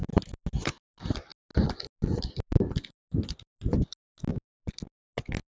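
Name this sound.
footsteps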